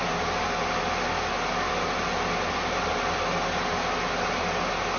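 Steady hum and hiss of a running fan, with a low electrical buzz underneath and no change in level.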